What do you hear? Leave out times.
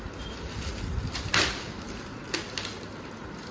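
Clear plastic wrapping being handled and pulled around a boxed speaker, rustling with a few sharper crackles.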